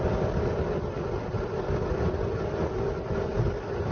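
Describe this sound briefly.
1996 Acura NSX's 3.0-litre V6 heard from inside the cabin on track, over steady road and wind noise.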